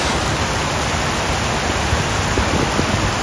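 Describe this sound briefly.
Torrential rain shower pelting the open surface of a wide river: a steady, dense hiss of countless drops striking the water.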